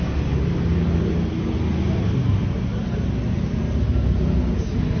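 A steady low rumble of outdoor background noise, with no sharp events.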